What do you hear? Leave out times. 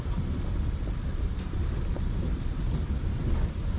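Wind buffeting the microphone over the rumble of a pickup truck driving along a rough dirt track.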